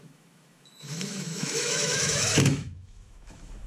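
DeWalt 20V cordless drill driving a screw into wood shiplap, its motor starting about a second in, running for under two seconds and stopping abruptly.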